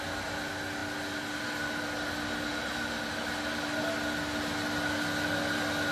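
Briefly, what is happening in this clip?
Industrial bandsaw mill running with a steady, high whine while its carriage moves a log toward the blade.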